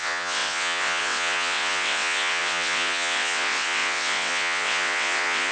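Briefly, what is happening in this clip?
Audience applauding.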